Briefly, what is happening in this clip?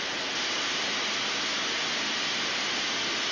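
Boeing 747-400's air-driven hydraulic pumps running hard on ground pneumatic air, a loud steady hiss and whine, while the landing gears retract.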